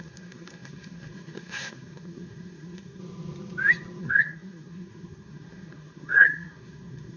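Three short rising whistles. Two come close together about three and a half seconds in, and a louder third comes about two seconds later.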